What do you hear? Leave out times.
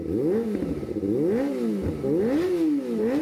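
Kawasaki ZX-25R's 249 cc inline-four revved at standstill through an Austin Racing aftermarket exhaust.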